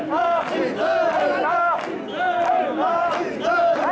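Mikoshi bearers chanting in unison as they carry the portable shrine, a loud shouted call repeated two to three times a second, with many men's voices overlapping.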